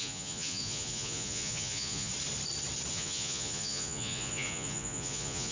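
A steady high-pitched insect trill, with short high chirps repeating about once a second. Faint rubbing and clicks come from the metal window grille being wiped.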